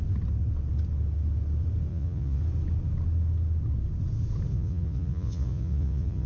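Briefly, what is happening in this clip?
Low rumble of road and engine noise inside the cabin of a moving Mercedes-Benz A200 (W177) with a 1.33-litre turbocharged four-cylinder.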